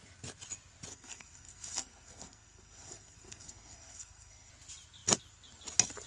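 A hand digging tool working dry, crumbly soil while a wild yam tuber is dug out: scattered light scrapes and knocks, with two sharp strikes about five and five and a half seconds in.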